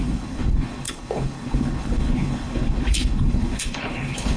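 Crawfish shells cracking and tearing as they are peeled by hand: a few short, sharp crackles, one about a second in and two more between three and four seconds in, over low thumps.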